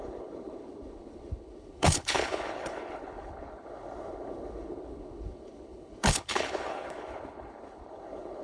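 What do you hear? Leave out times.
Gewehr 43 semi-automatic rifle in 7.92×57mm Mauser firing.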